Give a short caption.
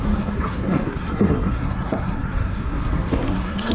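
Outdoor ambience aboard a small fishing boat on the open ocean: wind buffeting the microphone over water noise.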